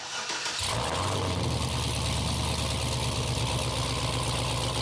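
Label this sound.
car engine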